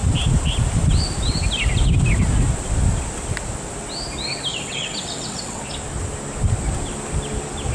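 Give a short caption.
Birds chirping in quick runs of short, downward-sweeping calls over a steady high insect drone.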